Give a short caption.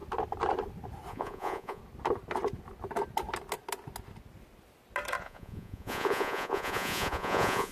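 Small handling sounds of a bread maker being taken apart with a screwdriver: scattered sharp clicks and taps of the tool and small screws against the plastic case.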